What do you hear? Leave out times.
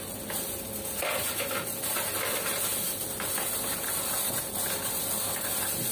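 Graham crackers being set into a plastic container by hands in plastic food gloves: soft crinkling and scattered light clicks, a few sharper ones, over a steady hiss.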